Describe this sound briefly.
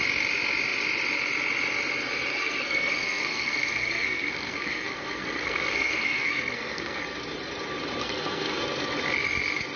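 A tool-post grinder on a lathe grinding the friction face of a truck flywheel: the small grinding wheel's steady high whine over the lathe's running, with the grinding hiss of the wheel on the cast iron.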